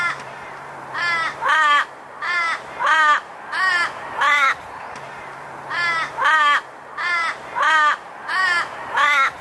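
Australian raven calling: a run of about a dozen harsh caws, each falling in pitch, some louder than others, with a short pause about four and a half seconds in.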